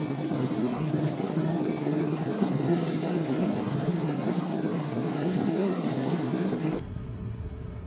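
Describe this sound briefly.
Loud steady storm noise on board a ship: wind and heavy seas breaking over the bow.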